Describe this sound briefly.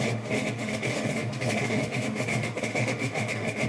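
A car engine running steadily.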